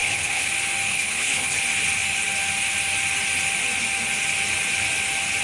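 Fountain water jets spraying and falling back onto the water: a steady, even rushing hiss, with a thin steady tone held underneath.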